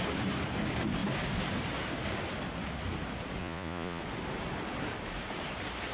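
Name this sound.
ocean waves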